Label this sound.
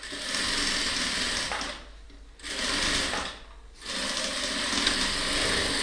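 sewing machine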